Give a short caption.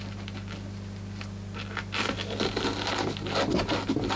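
Crinkly rustling and a few sharp clicks as handmade miniature model trees are pushed into a grassed model railway scenery board by hand.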